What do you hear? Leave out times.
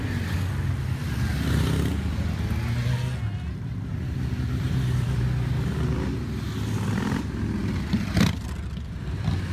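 Motorcycles riding past one after another at low speed, their engines running and revving.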